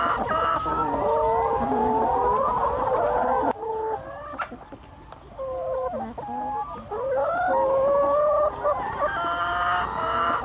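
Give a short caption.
A flock of free-range brown hens clucking and calling, many voices overlapping.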